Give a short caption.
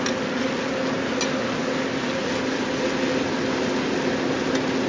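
Taiwanese oyster omelettes sizzling on a large flat iron griddle, with a metal spatula scraping and tapping through them in occasional sharp clicks. A steady low hum runs underneath.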